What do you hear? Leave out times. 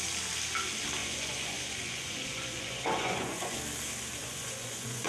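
Boiled tortellini hitting a pan of hot olive oil and garlic.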